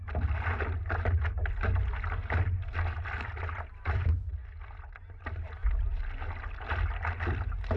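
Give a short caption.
Stand-up paddleboard paddle strokes splashing in the sea, with water sloshing and slapping against the board under a low, steady rumble.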